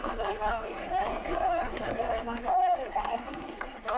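Crowd chatter: several people talking at once at close range, voices overlapping.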